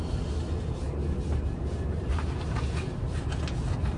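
Wind buffeting the microphone: a low, uneven rumble with no steady pitch, and a few faint clicks about halfway through.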